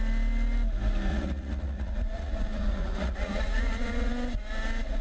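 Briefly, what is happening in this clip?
TM 125 cc two-stroke KZ2 shifter kart engine at racing speed, heard from onboard.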